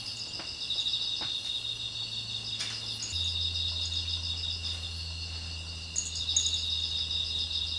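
Crickets chirping steadily, several high-pitched pulsing trills overlapping at different pitches.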